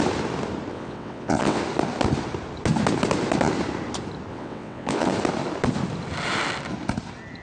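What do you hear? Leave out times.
Aerial fireworks shells bursting overhead: a fast, irregular series of loud, sharp bangs, each trailing off in an echo.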